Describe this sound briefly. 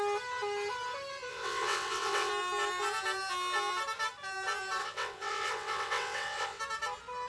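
A tourist bus's telolet basuri horn, a multi-trumpet air horn set playing a quick tune of short stepped notes.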